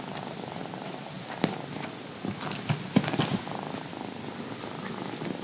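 Domestic cat purring faintly close to the microphone, with a few soft taps and rustles, clustered a little past the middle.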